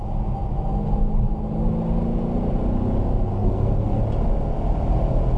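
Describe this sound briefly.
Car engine under hard acceleration on a race track, heard from inside the car: its pitch climbs in several steps as it pulls through the gears.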